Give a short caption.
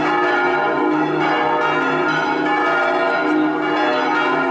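The electrically swung bells of San Rufino cathedral in Assisi, five bells of a six-bell set in E-flat, ringing together in a full festive peal. Their overlapping strokes make one continuous wash of bell tones.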